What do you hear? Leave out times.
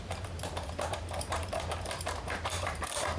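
Ratcheting hand screwdriver clicking as it tightens a screw into the plastic bottom plate of a CPAP machine.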